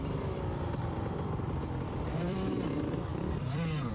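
Small off-road motorcycle engines running, their pitch rising and falling as the throttle is opened and closed, twice in the second half.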